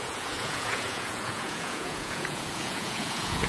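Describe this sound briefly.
Creek water running steadily, spilling over a low rock-and-concrete step into a pool.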